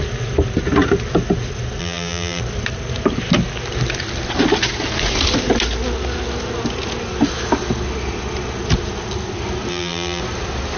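Honeybees buzzing around an open hive, a steady hum. Scattered sharp clicks and knocks sound over it, the loudest about five and a half seconds in.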